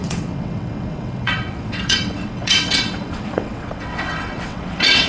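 Metal support poles being pulled from a puppet base, clinking and ringing as they knock against each other and the frame: about seven sharp, irregular metallic clinks, each with a brief ring, the loudest near the end.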